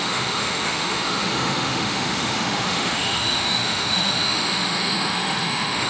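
Electric hair clipper fitted with a 0.5 guard running steadily as it cuts short hair on the side of the head.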